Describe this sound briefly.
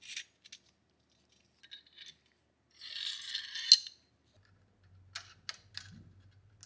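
Steel parts of a Mauser C96 pistol being handled and fitted together during reassembly: scattered small metallic clicks, scrapes and slides.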